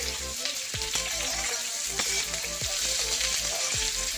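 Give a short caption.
Chopped food sizzling as it fries in oil in a metal kadai (wok), stirred with a perforated metal spoon that clicks and scrapes against the pan.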